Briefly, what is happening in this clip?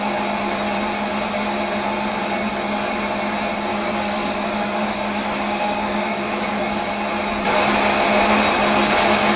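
Metal lathe running steadily with a constant motor whine while the tool takes a power-fed facing cut across the spinning crankcase.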